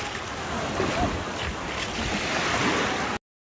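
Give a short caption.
Sea surf washing in the shallows, with wind buffeting the microphone.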